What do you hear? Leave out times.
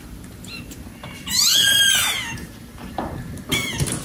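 Very young kittens mewing.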